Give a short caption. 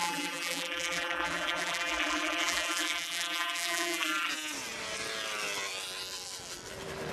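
Racing snowmobiles launching and running at full throttle.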